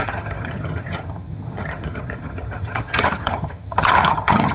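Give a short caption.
Cat batting a light-up ball around the plastic track of a Super Roller Circuit cat toy: irregular clicks, clatters and rolling rattles of ball and paws on hard plastic.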